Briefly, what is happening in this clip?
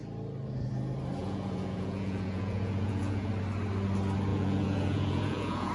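A steady motor or engine hum.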